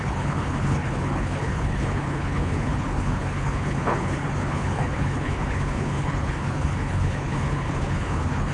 Edvard Rusjan square, Nova Gorica, Slovenia - White noise
The sound of an air conditioning mixed with the sounds from the street.